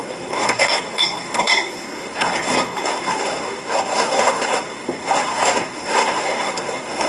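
Hands kneading a damp, crumbly bath bomb mixture of baking soda, citric acid, Epsom salt and cornstarch in a small glass bowl. The powder rubs and scrapes against the glass, with a few light ringing clinks on the bowl about a second in.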